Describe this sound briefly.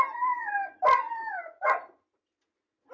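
Caged black-and-tan puppy crying.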